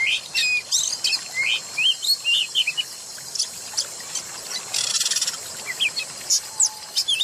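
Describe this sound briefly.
Dense chorus of songbirds chirping and singing in quick, overlapping short notes and slides, over a steady high ringing tone.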